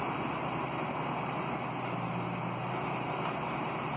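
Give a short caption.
Steady road traffic noise with a low engine hum running under it.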